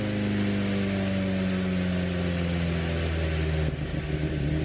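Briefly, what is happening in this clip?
2023 BMW S1000RR's inline-four with an Akrapovič full exhaust running in sixth gear on a chassis dyno.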